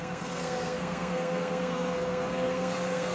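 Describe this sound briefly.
Excavator's diesel engine running under load, with a steady whine over it while the bucket digs and dumps dirt.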